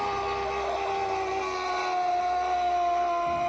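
A man's long, held yell on one steady pitch, sinking slightly as it goes.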